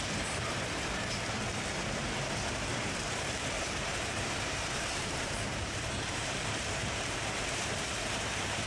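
Heavy rain falling on the roof and windshield of a moving Isuzu Crosswind, heard from inside the cabin as a steady hiss over the low rumble of the engine and road. It stays even throughout.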